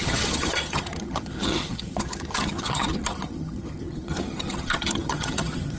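Irregular rustling, clicks and knocks of discarded items being handled, over a faint steady hum.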